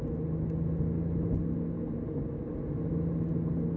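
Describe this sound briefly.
Porsche 996 flat-six engine and road noise heard from inside the cabin at a steady highway cruise: a continuous low drone with a hum that comes and goes.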